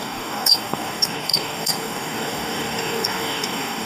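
A few small, sharp clicks and taps of tablet parts being handled, the loudest about two-thirds of a second in and the rest scattered over the next second or so, then two faint ticks near the end.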